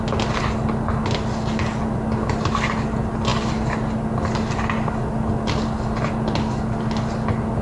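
Fingers working food by hand in a small plastic bowl: scattered, irregular small clicks and scrapes against the plastic, over a steady low hum.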